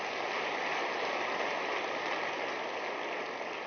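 Congregation applauding, a dense, steady clapping that slowly fades toward the end.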